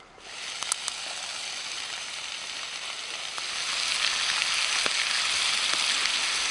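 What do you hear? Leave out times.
Bacon frying in a skillet.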